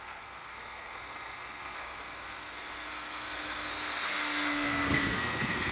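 Electric motor and propeller of a 1.9 m 3D-printed Vought F4U Corsair model airplane making a low pass. It grows louder as it approaches, peaks about five seconds in, and drops in pitch as it goes overhead.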